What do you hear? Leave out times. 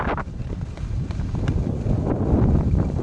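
Wind rushing over the microphone of a camera carried by a skier running downhill. Under it is the hiss and scrape of skis sliding on packed snow, which swells in surges as the skier turns.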